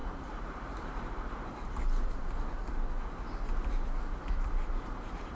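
Soft scratching of a pen tip as a word is handwritten, over a steady low hum of room noise.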